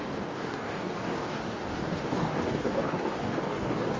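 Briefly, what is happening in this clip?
Steady rain falling, with two low rolls of thunder.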